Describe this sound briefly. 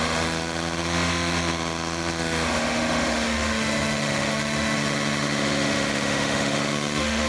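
Small pit bike engine revved up and down several times.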